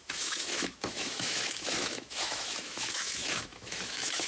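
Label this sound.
slime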